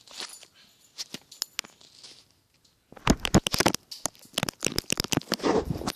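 Handling noise of clicks, rubbing and crackling: a few scattered clicks at first, then a dense, louder run of crackling and scraping from about two and a half seconds in.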